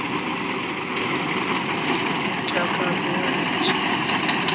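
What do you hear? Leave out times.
Tractor engine running steadily while its front-mounted reaper binder cuts standing wheat, the cutter bar and conveyor adding a busy clatter to the engine noise.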